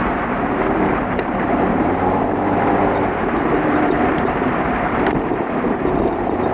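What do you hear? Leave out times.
Polaris RZR side-by-side's engine running under throttle from inside the open cab, its pitch rising and falling repeatedly with road noise beneath. A few sharp knocks come through over the rough trail.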